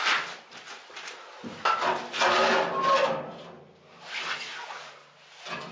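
Metal parts of a portable camping stove being handled: a run of scraping, sliding and clanking, loudest about one and a half to two and a half seconds in, where there is a short metallic ring.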